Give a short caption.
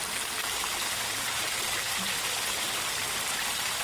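Water running steadily into an ornamental garden pool, an even rushing splash with no change.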